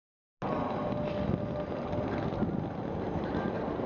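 Wind buffeting the camera microphone over the noise of a busy city square, cutting in abruptly about half a second in.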